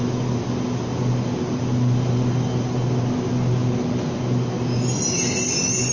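Sydney Trains Waratah (A set) double-deck electric train rolling into the platform and slowing, with a steady low hum. About four and a half seconds in, a loud high-pitched squeal sets in as it comes to a stop.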